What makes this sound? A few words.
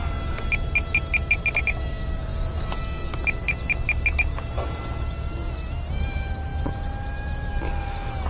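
RC plane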